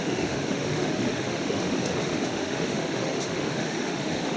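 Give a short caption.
A steady, even rushing noise that holds unchanged throughout, with a few faint ticks above it.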